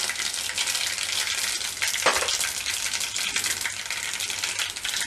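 Mustard and cumin seeds sizzling in hot oil for a tempering (vaghar): a steady hiss full of small crackling pops, with one louder click about two seconds in.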